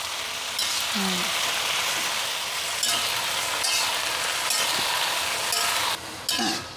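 Beans stir-frying in a pan, sizzling steadily as they are stirred, with a few sharp clicks of the stirring utensil against the pan. The sizzling drops away shortly before the end.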